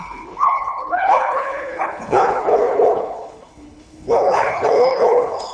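Dogs in shelter kennels barking repeatedly, several loud barks about a second apart, each trailing off in echo.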